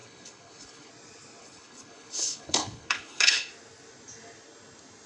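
A plastic spoon scraping spice powder out of small serving dishes into a mixing bowl of chicken pieces. There is a short scrape near the middle, then a few sharp clatters of the dishes and spoon against each other about a second later, the last the loudest.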